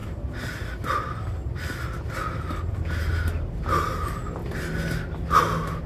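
A person breathing hard from exertion in the middle of a workout circuit: quick, repeated forceful breaths, about two a second, with the loudest breath about five seconds in.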